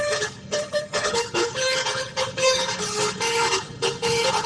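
A multi-tone vehicle horn playing a quick tune of short changing notes, like an Indonesian bus 'telolet' horn.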